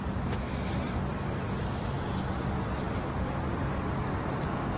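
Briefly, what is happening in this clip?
Insects trilling steadily at a high pitch over a constant low rumble.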